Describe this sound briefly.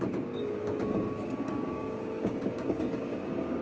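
Electric local train running on rails, heard from inside the carriage: a steady rumble with a motor whine and repeated wheel clicks over the rail joints.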